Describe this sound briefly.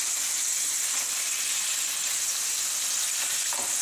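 Chicken pieces sizzling steadily as they brown in hot olive oil in a stainless steel pan.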